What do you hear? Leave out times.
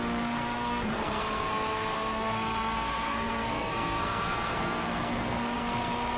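Ferrari F430 GT2 race car's V8 engine heard from inside the cockpit under full acceleration.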